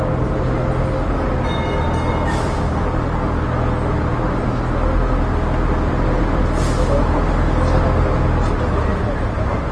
siting not do far from the entrance to inner castle yard
Malbork, Poland, 13 August 2014